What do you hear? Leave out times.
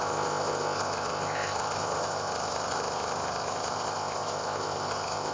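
Briggs & Stratton 3.5 hp single-cylinder four-stroke lawnmower engine running just after a cold start.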